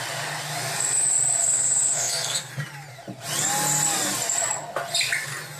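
Small handheld electric drill running while it cuts into the wooden body of an electric arpeggione. The motor runs steadily, with a high whine for a second or so near the start and a couple of brief dips in level as the bit bites and eases.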